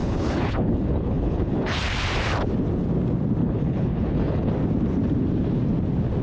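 Wind buffeting the action camera's microphone in a steady low rumble, with two short hisses of skis scraping over groomed snow, the first ending just under a second in and the second about two seconds in.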